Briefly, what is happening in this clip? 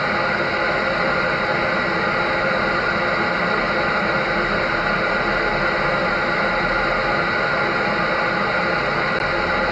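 An electric dryer running steadily: a constant rush of air under several steady whining motor tones.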